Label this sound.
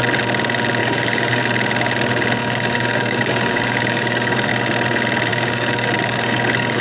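lathe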